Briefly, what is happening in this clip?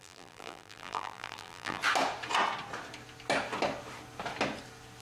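Hand wrench working loose a steering rack mounting bolt, with scattered sharp metal clicks and knocks of the wrench on the nut.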